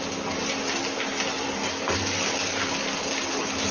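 Chopped greens and onion sizzling in hot oil in a nonstick wok, a steady hiss, with a spatula stirring and a few light scrapes against the pan.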